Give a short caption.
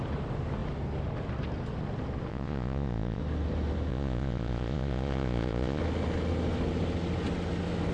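Caterpillar diesel engine of a Peterbilt 362 cabover truck running steadily under load on the road.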